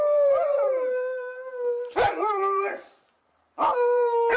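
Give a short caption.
Two husky-type dogs howling together in long, drawn-out, overlapping howls that slide in pitch at their ends.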